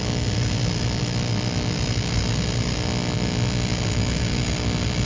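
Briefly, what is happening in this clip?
TIG welding arc from a Voestalpine Böhler Welding TIG welder.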